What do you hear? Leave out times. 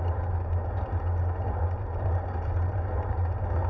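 Steady wind noise and road rumble on a handlebar-mounted GoPro Hero 4 as a bicycle rolls along pavement.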